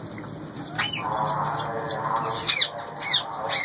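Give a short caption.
Indian ringneck parakeets calling.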